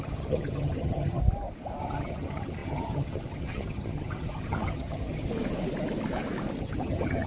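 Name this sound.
water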